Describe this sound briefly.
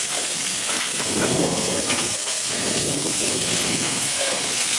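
Beef sizzling steadily on a hot flat-top griddle.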